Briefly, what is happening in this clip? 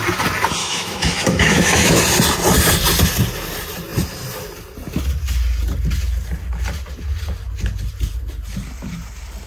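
A small wooden sled carrying a plastic water canister is dragged over packed snow and ice.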